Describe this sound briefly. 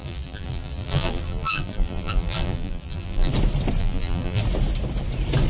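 A 4x4 driving over a rough grass track while towing a kayak trailer: a steady low rumble, with irregular clanks and rattles as the trailer bumps along.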